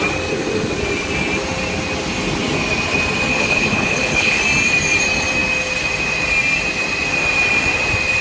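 Steady machine whine over a hiss from car-wash equipment: a high tone that wavers slightly in pitch, with a fainter lower hum beneath.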